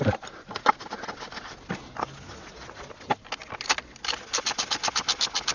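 A ratchet clicking rapidly and evenly, about nine clicks a second, as it screws the plastic oil filter housing cap down onto a BMW engine; before that, a few scattered knocks and clicks of the socket being fitted.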